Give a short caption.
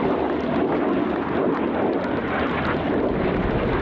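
BAE Hawk T1 jet's Adour turbofan engine flying past: a loud, steady rush of jet noise with a crackling edge.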